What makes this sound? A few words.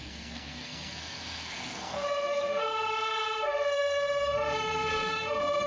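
fire truck siren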